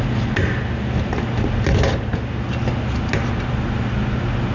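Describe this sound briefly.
Scattered metal clicks, knocks and scrapes as a stubborn fuel level sending unit and its wire float arm are worked out through the opening of a classic Mustang fuel tank.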